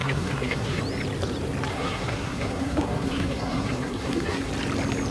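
Wild birds calling around a pool: many short chirps and whistling glides, some rising and some falling, scattered throughout over a steady low hum.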